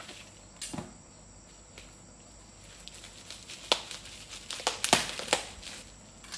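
Plastic bubble wrap crinkling and crackling as it is handled, then cut open with a knife. There is one sharp crack about half a second in, and a run of louder cracks and snaps in the second half as the blade goes through the wrap.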